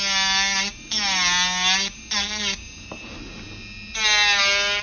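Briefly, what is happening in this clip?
Electric nail drill (e-file) filing a gel nail.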